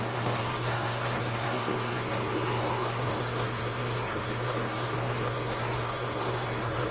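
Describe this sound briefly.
Steady, high-pitched evening chorus of insects trilling without a break, with a low steady hum underneath.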